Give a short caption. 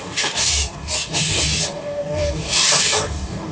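Long-handled broom sweeping a concrete floor.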